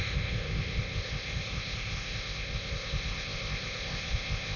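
Ford 6.7 L Power Stroke V8 turbo-diesel idling steadily through a freshly installed 5-inch downpipe-back exhaust with the emissions equipment deleted: a deep, even pulse with a steady hiss above it.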